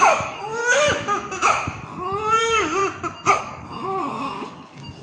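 Infant crying in a run of short, pitched wails and sobs, growing quieter over the last couple of seconds.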